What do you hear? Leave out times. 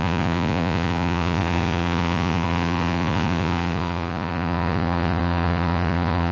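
Disc mower conditioner cutting hay behind a tractor: the spinning cutter discs and conditioning rollers make a loud, steady, noisy din.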